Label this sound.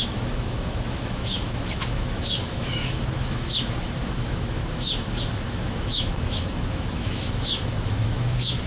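sparrow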